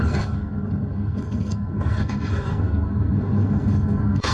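Raw diced chicken breast being pushed by hand off a wooden cutting board into a glass bowl: soft, faint sliding and rubbing of the wet meat. A short sharp knock about four and a half seconds in.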